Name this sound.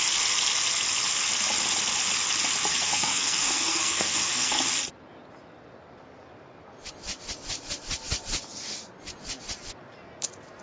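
water tap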